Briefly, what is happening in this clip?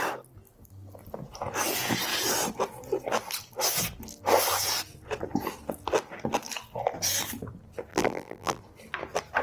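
Close-miked chewing of boiled pork belly (bossam) with kimchi and rice: many quick, wet mouth clicks throughout, with several louder, longer stretches.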